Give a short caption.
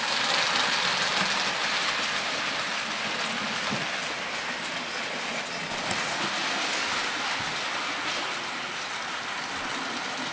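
Live-steam 00 gauge GER S69 model steam locomotive running round the layout with its coaches: a steady rushing noise with a low rumble and occasional light clicks from the wheels on the track.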